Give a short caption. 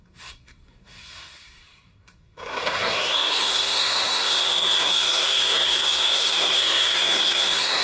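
Circular saw on a guide rail ripping an oak board lengthwise.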